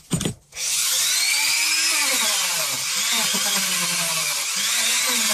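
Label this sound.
rotary tool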